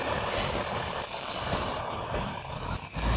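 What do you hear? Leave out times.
KiyaE195 rail-transport engineering train approaching and passing.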